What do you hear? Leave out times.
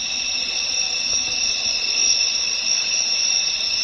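A steady chorus of night insects, with several high-pitched continuous tones layered together.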